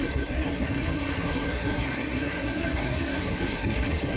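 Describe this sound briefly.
Freight train cars (open-top gondolas and centerbeam lumber flatcars) rolling steadily past: continuous rumble and clatter of steel wheels on rail. A steady high tone runs through it.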